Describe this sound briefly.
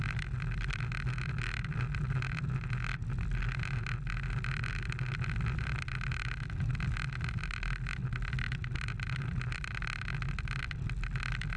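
Steady, loud rumble of wind and tyre noise from a camera riding on a racing road bicycle at speed, with no clear changes.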